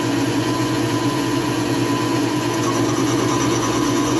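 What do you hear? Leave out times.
Milling machine running with a Criterion boring head, boring out a hole in a metal plate: a steady machine hum with several held tones.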